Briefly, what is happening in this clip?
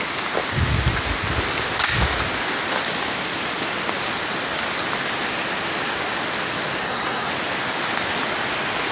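An AR-style rifle is handled while being readied: a few light clicks.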